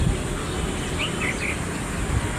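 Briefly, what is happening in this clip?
Outdoor wetland ambience with birds calling on and off.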